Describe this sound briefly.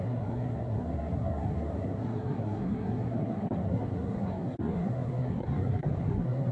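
A TransJakarta city bus driving, its engine and road noise heard from inside the cabin. The engine's pitch climbs slowly several times as the bus pulls through its gears.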